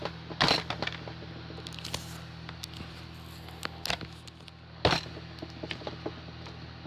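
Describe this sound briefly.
Homemade slime being squeezed and kneaded by hand, giving a run of irregular small clicks and pops.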